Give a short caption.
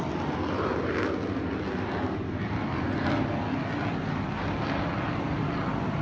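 Aircraft engine running on the apron: a loud, steady noise with faint tones that drift slowly up and down.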